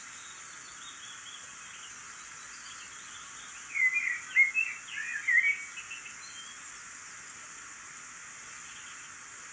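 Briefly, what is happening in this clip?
Recorded birdsong over a steady rush of stream water, played from a laptop's speakers.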